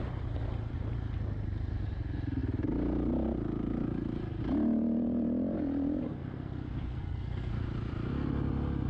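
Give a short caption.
Kawasaki dirt bike engine being ridden, revving up and easing off over and over.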